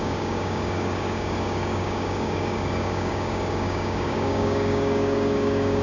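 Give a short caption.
Chrysler Crown M47S flathead straight-six marine engine running steadily in the boat's engine compartment.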